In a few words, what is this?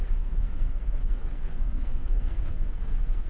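ship engine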